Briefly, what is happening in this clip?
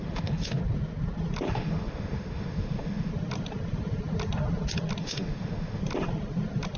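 Computer mouse clicking, a dozen or more sharp single clicks at irregular intervals, over a steady low hum.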